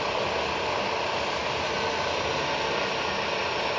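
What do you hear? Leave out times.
Metal-cutting band saw running steadily with a constant whine as its head feeds down through the stock.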